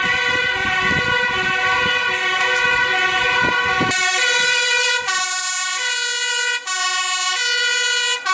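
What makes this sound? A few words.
siren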